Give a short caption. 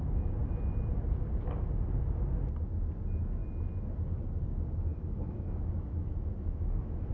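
Steady low rumble on the bridge of a container ship under way.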